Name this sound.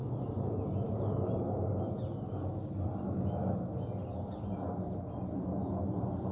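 jet airliner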